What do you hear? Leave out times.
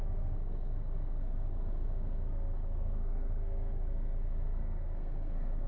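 MAN NG313 bus's MAN D2866 LUH24 straight-six diesel with Voith automatic gearbox.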